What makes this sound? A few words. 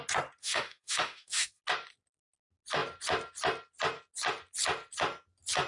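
knife chopping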